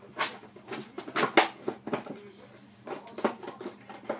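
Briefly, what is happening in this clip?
Plastic milk bottle crackling and crunching as a small dog bites it and pushes it about with its mouth, in a run of irregular sharp crackles.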